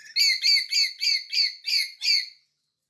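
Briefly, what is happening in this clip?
Black-capped lory (Lorius lory) calling.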